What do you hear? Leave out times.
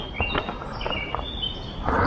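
Birdsong.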